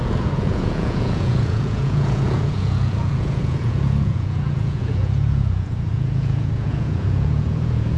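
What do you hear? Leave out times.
Street traffic: car and motorcycle engines running close by, a steady low rumble that swells and shifts as vehicles pass.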